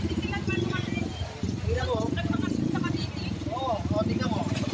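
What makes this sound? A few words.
engine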